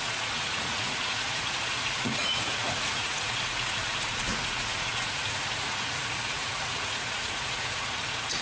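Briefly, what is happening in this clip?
Tempeh and long beans simmering in sauce in a wok over a gas flame.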